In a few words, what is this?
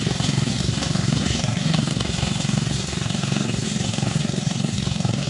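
ride-on mower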